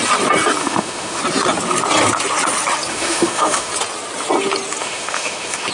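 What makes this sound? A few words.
camera handling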